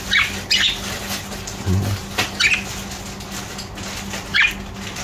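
Budgerigars chirping: several short, high chirps at irregular intervals, a second or two apart.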